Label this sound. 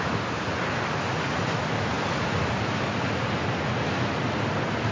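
ocean waves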